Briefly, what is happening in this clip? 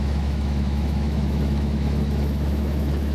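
Cessna 172's piston engine and propeller at takeoff power, heard from inside the cabin.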